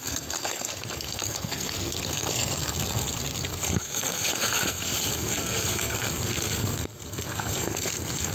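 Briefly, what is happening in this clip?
Water splashing and sloshing around a net fish trap full of live fish and crabs being handled in a stream, with several sharp knocks along the way.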